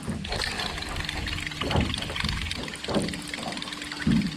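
Water lapping and slapping against the hull of a small aluminum jon boat, with a few louder slaps, the strongest near the end, over a faint steady hum from its electric trolling motor.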